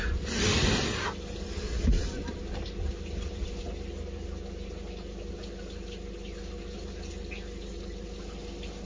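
Muddy floodwater sloshing and trickling around a bogged four-wheel drive, with a short rush of water early on and one sharp knock about one and a half seconds in, then a faint steady hum.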